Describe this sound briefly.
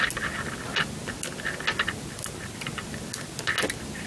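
Small Neocube neodymium magnet beads clicking as a strand of them is wrapped by hand around a ball of beads, each bead snapping onto the others. The sharp clicks come irregularly, one or two at a time, throughout.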